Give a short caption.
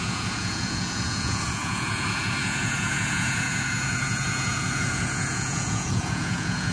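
2004 Ford F450 Super Duty's 6.0-litre Power Stroke turbo-diesel V8 idling steadily.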